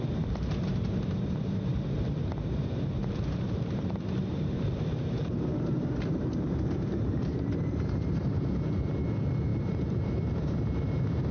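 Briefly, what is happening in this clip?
Cabin sound of an Embraer E190's twin GE CF34 turbofans at taxi power: a steady hum with a high whine.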